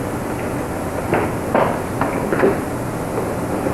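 Several short knocks over steady background hiss. The loudest comes just under two seconds in, with a few smaller ones close after it.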